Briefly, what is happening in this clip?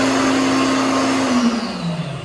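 World Dryer SLIMdri L-973A stainless-steel hand dryer blowing: a loud rush of air with a steady high motor whine, started by a hand under its sensor.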